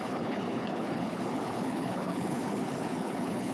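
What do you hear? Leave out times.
A 2015 John Deere 310SL backhoe loader's diesel engine running steadily and loudly while the rear backhoe boom and bucket are worked on the hydraulics.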